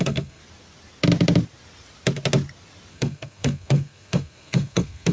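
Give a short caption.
A run of short knocks and thumps.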